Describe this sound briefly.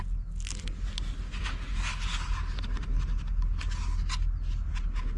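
A knife in a kydex sheath being handled on its neck cord: scattered sharp clicks and scrapes of hard plastic.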